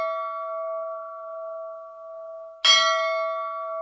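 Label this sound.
bell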